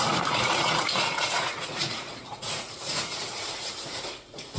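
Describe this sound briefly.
Food-prep handling noises at a kitchen counter.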